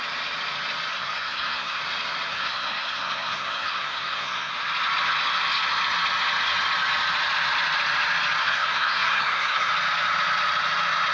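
HO scale model freight train running on the layout, its locomotives' motors and gears and the cars' wheels on the track making a steady mechanical noise that gets louder about four and a half seconds in.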